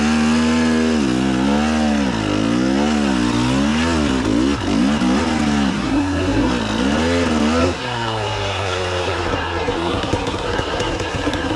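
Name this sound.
dirt bike engine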